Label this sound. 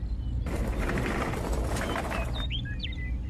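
toy tractor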